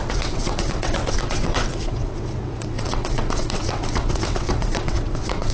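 A tarot deck being shuffled by hand: a rapid run of cards clicking and slapping together, with a louder snap near the end.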